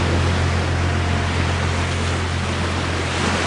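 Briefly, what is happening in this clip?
Small waves washing onto a sandy beach: a steady, even rushing of surf, over a constant low hum.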